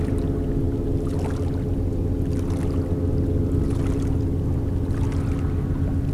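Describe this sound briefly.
A steady low mechanical hum with several held tones, like an engine running at constant speed, unchanging throughout.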